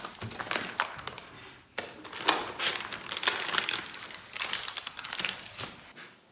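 Baking paper and thin disposable plastic gloves crinkling as a sheet of dough is lifted and folded over on the paper, in faint, irregular rustling spurts that stop about six seconds in.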